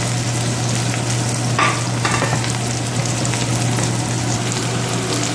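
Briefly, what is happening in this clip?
Chopped onions with cumin seeds sizzling steadily in hot oil in a nonstick frying pan, as they soften in the first stage of the sauté. A wooden spatula stirring them knocks and scrapes against the pan a few times.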